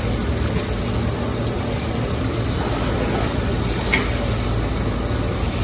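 Superyacht's diesel engines running steadily at low power as it backs into a berth, a low rumble with churning water at the stern. A brief high chirp about four seconds in.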